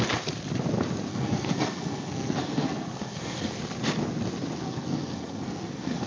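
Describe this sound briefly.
A snowboard sliding and carving down a groomed slope: the board's edges scrape across the snow under a steady rush of wind on the microphone.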